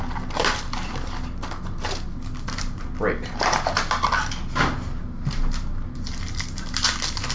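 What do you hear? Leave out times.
Foil hockey-card pack wrappers being torn open and crumpled by hand: irregular crinkling and short ripping sounds.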